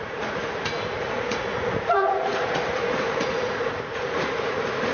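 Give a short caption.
CFR electric locomotive rolling slowly through the station with a steady whine and wheels clicking over rail joints.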